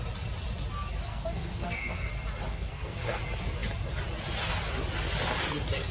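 Outdoor background noise: a steady low rumble with faint distant voices, and a short high whistle-like tone about one and a half seconds in.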